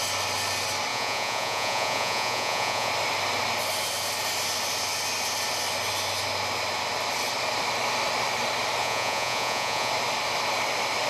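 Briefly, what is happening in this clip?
Circular saw mounted upside down as a makeshift table saw, running steadily while small pieces of hardwood are fed through the blade.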